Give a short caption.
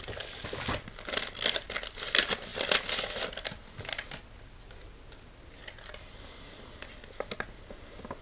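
A tape-wrapped cardboard package being opened.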